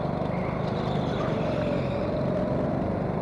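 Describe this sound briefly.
Go-kart engine running hard, heard from a camera mounted on the kart, its pitch rising and falling with the throttle through the corners. There are a couple of short knocks along the way, and other karts' engines are heard close by.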